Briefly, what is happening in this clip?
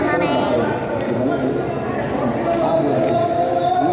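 Several people's voices talking and calling out over one another in a large indoor gym hall, with a few short sharp knocks.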